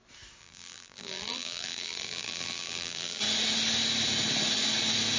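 Cordless drill starting about a second in, its motor whine rising in pitch as it spins up, then running steadily as the bit bores a handle hole through a painted wooden drawer front.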